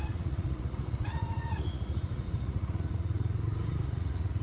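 Steady low rumble of a motorcycle being ridden through traffic, with a short vehicle horn blast about one and a half seconds in.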